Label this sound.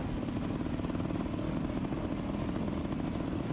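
motorcycle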